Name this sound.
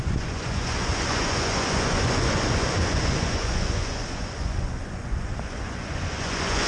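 lake waves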